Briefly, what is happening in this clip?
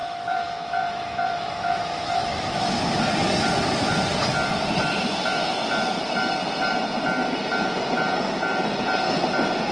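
A JR Freight container train hauled by an electric locomotive passing.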